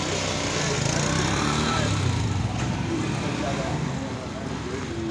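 Small motorcycle engine running steadily, with faint voices in the background.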